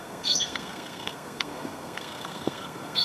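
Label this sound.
bird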